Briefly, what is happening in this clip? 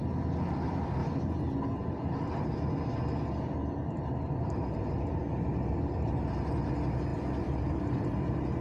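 Steady engine and tyre rumble heard from inside a vehicle's cab while driving at speed on a paved highway, with a faint hum running through it.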